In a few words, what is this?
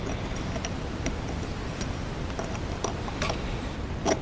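piston ring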